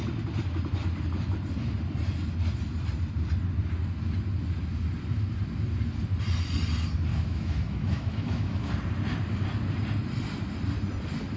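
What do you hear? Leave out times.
Double-stack intermodal container train's well cars rolling past: a steady low rumble of steel wheels on rail, broken several times by bursts of high wheel squeal.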